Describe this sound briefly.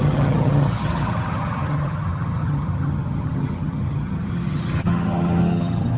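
A string of performance cars driving past one after another. Their engines are revved hard and accelerate away, the pitch rising through the gears and dropping as each car passes. There are a few sharp cracks from the exhausts early on.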